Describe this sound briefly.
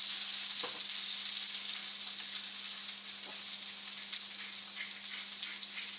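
Sliced leeks and mushrooms sizzling steadily as they fry in a nonstick pan, with a few single knocks in the pan.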